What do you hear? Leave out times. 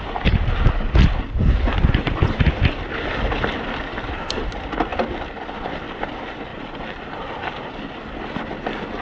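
Wind buffeting the microphone, with rattles and sharp knocks from a mountain bike riding over a rough trail.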